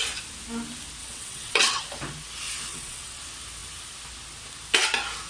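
Pork cubes sizzling steadily in a square frying pan as they render out their own fat. A metal spoon stirs them, with sharp scrapes and clinks against the pan, the loudest about one and a half seconds in and again about four and a half seconds in.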